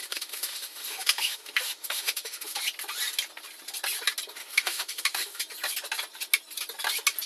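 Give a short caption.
Metal drywall taping knife scraping and clicking against drywall and a mud pan in quick, irregular strokes, spreading setting-type joint compound ("90") over the drywall joints.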